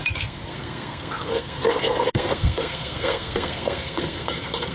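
A utensil stirring and scraping a curry spice paste as it fries in oil in a pot, in repeated short strokes over a low sizzle; the paste is being cooked with its seasonings before the chicken goes in.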